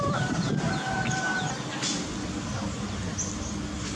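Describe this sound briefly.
Bird calls: a run of quick, high, falling chirps.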